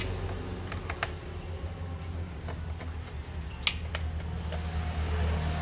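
Scattered sharp clicks and taps of a screwdriver and small screws on the plastic bottom case of an Acer E1-471 laptop being unscrewed, the loudest click about three and a half seconds in as a screw drops into a plastic tray. A steady low hum runs underneath.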